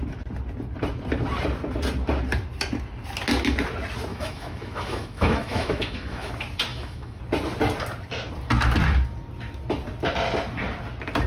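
Irregular knocks, clicks and scrapes of hand tools and hands working the frame of an RV window to take it apart and get at the fogged glass. The sharpest knock comes about three and a half seconds in, with others a few seconds apart after it.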